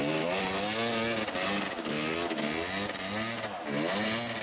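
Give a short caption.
Yamaha YZ250 two-stroke dirt bike engine revving hard and repeatedly.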